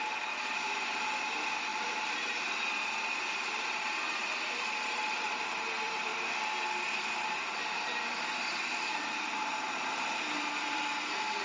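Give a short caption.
Tormach 1100 CNC mill spindle running steadily, turning a wooden spindle on a Duality Lathe attachment while the tool cuts the wood. The sound is a steady motor whine with several high tones over a hiss of cutting.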